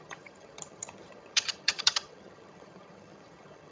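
Typing on a computer keyboard: a few scattered keystrokes, then a quick run of about five louder key presses around the middle.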